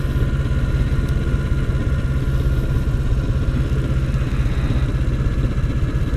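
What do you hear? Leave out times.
A few faint clicks.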